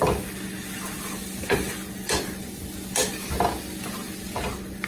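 Wooden spatula tapping against a stainless steel skillet while stirring vegetables: several short, irregularly spaced taps.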